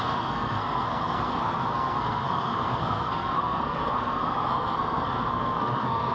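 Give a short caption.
Roller coaster chain lift hauling the car up the lift hill.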